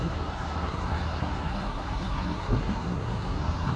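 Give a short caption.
Jeep Wrangler TJ engine running steadily as the vehicle drives slowly along a dirt bush track, with tyre and gravel noise over a low hum.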